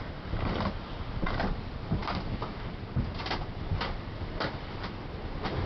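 Irregular light clicks and taps, roughly one or two a second and unevenly spaced, over a steady hiss: a person moving about and coming to sit at a desk.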